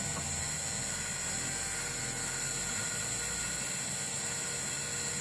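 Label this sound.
diesel engine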